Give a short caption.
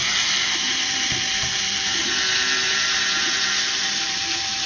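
A few light clicks of parts being handled.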